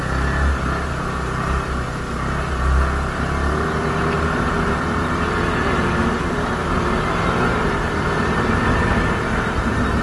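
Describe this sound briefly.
Snowmobile engine running steadily under way, heard from the rider's seat.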